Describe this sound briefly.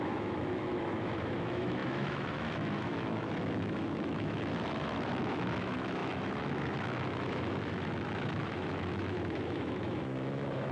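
Many motorcycle engines running together as a pack of racers rides off from a massed start, a loud, steady drone of several engine notes that drift up and down.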